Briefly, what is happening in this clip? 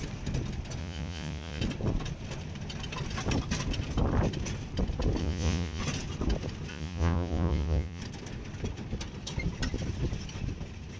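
An old jeep driving along a paved hill road, heard from inside its open-sided cab: the engine running, with the body rattling and knocking. Wind buffets the microphone in uneven gusts.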